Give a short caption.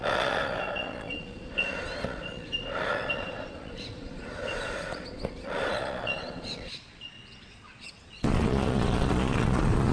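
Birds chirp.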